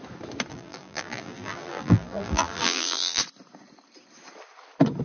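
Scattered knocks and bumps against an aluminium boat hull, with a loud burst of rustling hiss about two and a half seconds in and another knock near the end. This is handling and movement noise as the camera and gear are shifted around the boat during a fish fight.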